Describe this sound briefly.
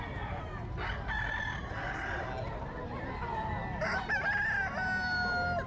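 Many gamecocks crowing over one another, with clucking, in a yard full of penned fighting roosters.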